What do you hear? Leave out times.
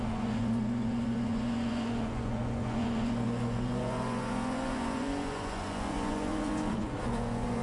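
Race car engine heard from inside the cockpit, pulling hard at high revs with a steadily rising note.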